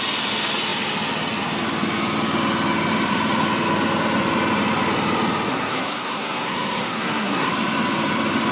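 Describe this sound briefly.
Portable air compressor running steadily, a continuous small-engine drone.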